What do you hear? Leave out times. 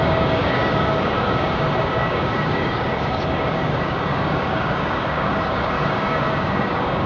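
Airbus A330-300 jet engines running at low thrust as the airliner taxis and turns, a steady engine whine of several held tones over a rumble.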